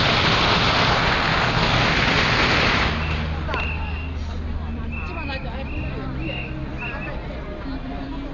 Matsu Pilgrimage Procession, Crowded crowd, Fireworks and firecrackers sound, Traditional temple fair